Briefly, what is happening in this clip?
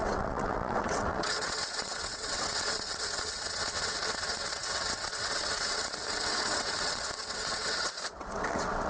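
Flux-core (self-shielded) wire-feed welder arc crackling in long runs with short breaks, as filler metal is built up to weld a nut onto a broken bolt stud.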